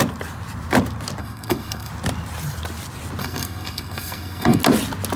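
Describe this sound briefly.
Plastic front bumper trim on a Chevy Silverado being pressed by hand into its push-in clips, giving scattered light clicks and knocks.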